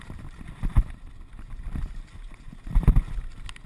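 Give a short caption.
Mountain bike rattling and thudding over a rough, stony, muddy track, with irregular knocks from the frame and wheels and wind buffeting the camera microphone.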